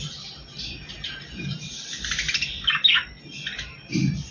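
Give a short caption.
A flock of caged budgerigars, Hagoromo budgies among them, chirping and warbling: many quick, overlapping chirps and squawks throughout.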